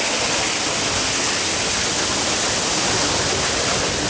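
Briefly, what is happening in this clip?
Steady rush of running water, an even, unbroken hiss.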